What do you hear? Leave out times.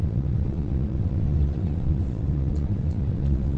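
Jet airliner's engines spooling up to takeoff thrust, heard from inside the cabin.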